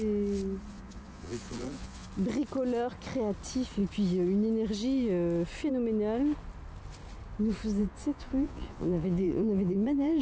Agnès - Rotchat / Travexin, France - Agnès, Alla baignesse
Agnès revient dans l'ancienne école, lieu de son enfance.
Dans le cadre de l’appel à projet culturel du Parc naturel régional des Ballons des Vosges “Mon village et l’artiste”